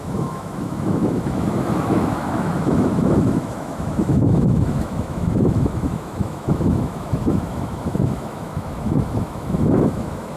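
Wind buffeting the microphone in irregular low gusts, strongest about halfway through and again just before the end.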